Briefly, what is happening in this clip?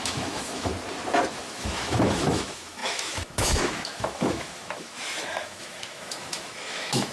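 A string of loud, sharp bangs and thuds at irregular intervals, about eight in all.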